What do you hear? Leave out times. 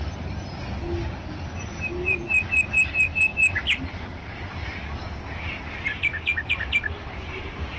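A train crossing a steel truss railway bridge, a steady low rumble.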